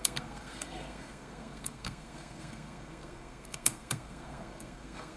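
Light, sharp clicks of metal tweezers against the small screws and metal parts of a Samsung Galaxy S10+ midframe, about six scattered ticks, with the two loudest close together about four seconds in.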